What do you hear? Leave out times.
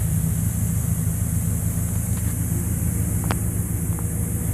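Steady low mechanical hum under a constant high-pitched hiss.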